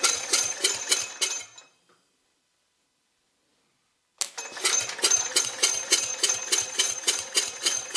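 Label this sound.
engine cranking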